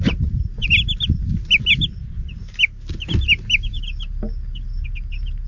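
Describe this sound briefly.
Chicks peeping.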